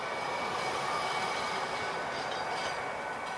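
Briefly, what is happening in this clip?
Gornergrat Bahn electric cog-railway train passing close by.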